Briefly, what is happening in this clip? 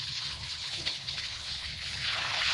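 Water spraying from a garden hose onto cattle and splashing on a concrete floor, a steady hiss that swells and eases a little as the spray moves.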